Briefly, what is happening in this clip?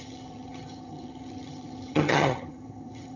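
A steady hum, broken by two knocks.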